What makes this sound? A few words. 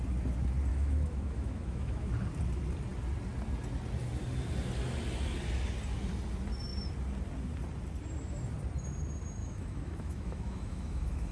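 road traffic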